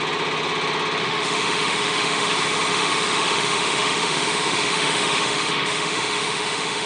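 An engine running at a steady pitch, with an even hum and no revving, fading out near the end.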